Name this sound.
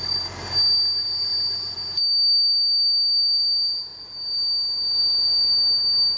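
vehicle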